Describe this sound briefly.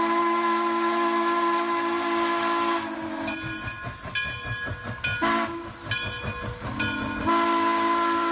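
Frisco 1630, a 2-10-0 Decapod steam locomotive, sounds its chord steam whistle.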